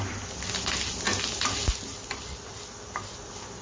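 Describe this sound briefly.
Grated coconut frying in coconut oil in a non-stick pan with a steady sizzle, stirred around the pan.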